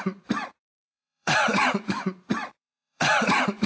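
A person coughing in repeated fits, each a hard, harsh cough trailing into one or two shorter ones. One fit is ending as the sound begins, and two more start about 1.3 and 3 seconds in.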